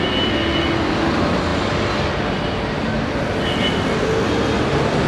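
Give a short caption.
Steady outdoor street ambience: a continuous wash of road traffic noise, with faint scattered sounds from the café, including a couple of brief high tones.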